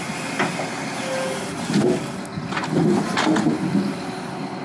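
Lorry-mounted hydraulic timber crane dropping a grapple-load of logs onto a log pile: several wooden knocks and clatters of logs landing, the loudest about two seconds in and more around three to three and a half seconds, over the steady hum of the running engine that powers the crane.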